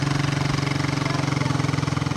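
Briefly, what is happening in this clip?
ATV engine running steadily while carrying two riders, its pitch holding almost unchanged.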